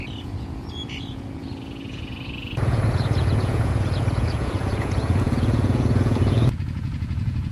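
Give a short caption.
Small birds chirping a few times over a low outdoor rumble.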